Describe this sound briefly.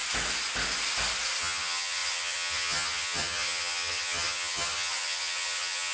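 Angle grinder running with an abrasive disc pressed against the edge of a granite countertop, a steady harsh hiss of stone being ground into a bevel.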